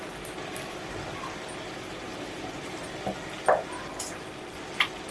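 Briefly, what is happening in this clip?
Chicken curry sizzling and simmering in a stainless steel pot, a steady hiss broken by sharp pops of bursting bubbles and spattering gravy.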